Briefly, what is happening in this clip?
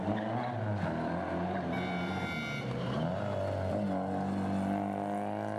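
Rally car engine revving hard, its pitch climbing through each gear and dropping sharply at the shifts and at lifts for corners, over and over as the car is driven flat out.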